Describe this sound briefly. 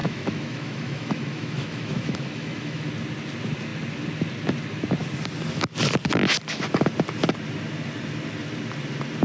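Crackling and rustling of a phone's microphone being handled and rubbed close up, over a steady low hum.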